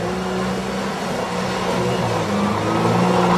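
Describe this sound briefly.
Off-road vehicle's engine revving, its pitch rising and falling again and again as it works.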